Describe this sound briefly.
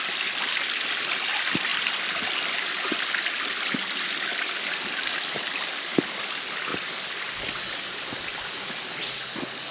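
A forest stream running steadily, with one insect's unbroken high-pitched trill over it.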